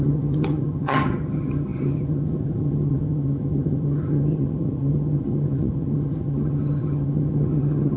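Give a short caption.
Steady low hum of the workspace with a few small, sharp clicks of a screwdriver and tiny screws on a phone's frame.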